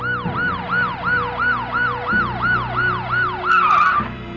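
Police car siren in a fast yelp, rising and falling about three times a second. Near the end it switches to a quicker, louder warble and then cuts off suddenly.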